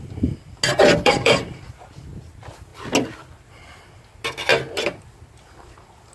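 Feathers being pulled by hand from a scalded rooster carcass: three bursts of short crackling rips, the loudest about half a second in.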